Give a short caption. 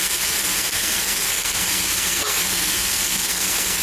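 Raw potato cubes sizzling in hot oil in a kadai with onion-tomato masala, steady frying noise. They are stirred with a wooden spatula that knocks against the pan a few times.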